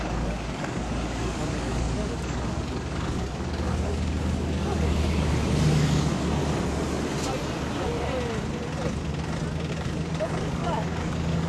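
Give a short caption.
A vehicle engine idling with a steady low hum, with faint talking in the background.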